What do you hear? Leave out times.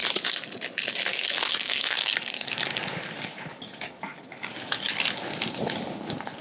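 Crinkling and rustling of handled materials under gloved hands.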